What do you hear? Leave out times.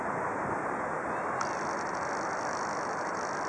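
Steady rushing outdoor noise of wind and water along a flooded river.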